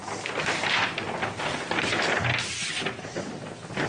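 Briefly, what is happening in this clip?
Brown paper sheet rustling and crackling as its corners are lifted and let fall again and again, with the powdered bengal-fire composition on it sliding and rolling over itself: the last pass of hand-mixing the powder.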